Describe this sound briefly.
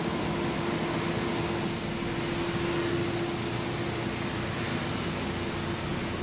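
Bluedog BDG-8L copper wire granulator running steadily while chopping coax cable and separating out the copper: a loud, constant machine noise with a steady hum.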